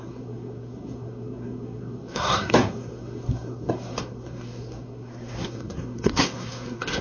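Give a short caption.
Scattered light knocks and clatters from handling things in a kitchen.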